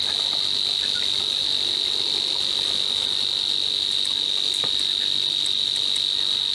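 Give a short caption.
A steady, high-pitched buzzing trill, typical of a cricket.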